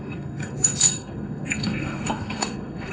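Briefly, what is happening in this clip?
Small tabletop handling sounds.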